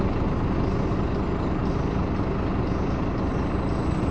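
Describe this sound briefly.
Scania CN270UB city bus heard from inside the passenger cabin: a steady low engine drone under power.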